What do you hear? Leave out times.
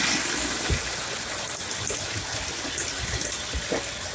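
O-gauge model train running on 027 tinplate track.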